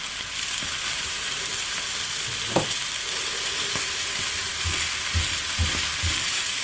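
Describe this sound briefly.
Burger patty frying in a hot pan, a steady sizzling hiss.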